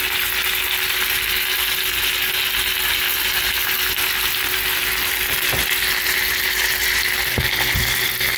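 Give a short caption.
Salmon fillets frying in butter in a nonstick pan.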